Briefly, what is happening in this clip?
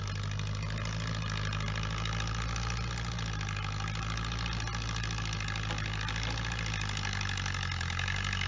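Vintage Garrett Tree Farmer log skidder's engine running as the machine drives and works.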